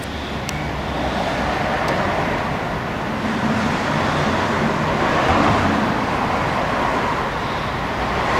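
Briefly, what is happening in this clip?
Background motor-vehicle noise, a broad hum that swells and fades several times as vehicles pass.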